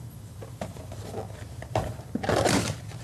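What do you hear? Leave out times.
Cardboard trading-card box being handled.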